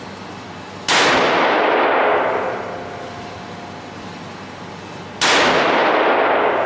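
Two shots from a Remington 700 ADL bolt-action rifle in .270, about four seconds apart, each a sudden loud crack with a long echoing tail from the indoor range.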